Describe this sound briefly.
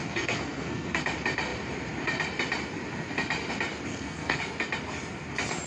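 Freight train of covered boxcars rolling past close by.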